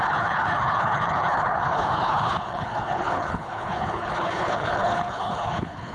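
Road traffic going past: a vehicle's rushing tyre noise, loudest in the first two seconds and then easing off, with a faint steady engine hum later on.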